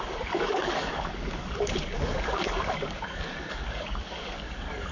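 Shallow stream's water running over gravel in an even, low rush, with two short sharp clicks about two and two and a half seconds in.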